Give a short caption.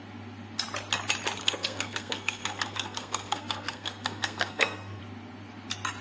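Metal fork beating eggs in a ceramic bowl.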